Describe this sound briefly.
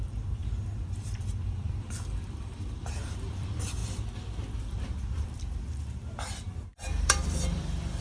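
A wooden utensil scraping and tapping a nonstick frying pan as stir-fried udon with minced beef slides out into a ceramic bowl, over a steady low hum.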